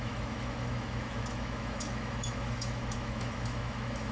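A steady mechanical hum of a running fan, with light, irregular clicks of a metal knife scraping and tapping inside a small glass cup as hot liquid plastic is cleaned off its sides.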